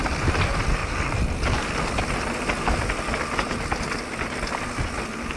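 Mountain bike running fast down a loose gravel trail: tyres rolling and crunching over gravel, with many short rattles and clicks from stones and the bike. Wind buffets the microphone with a steady low rumble.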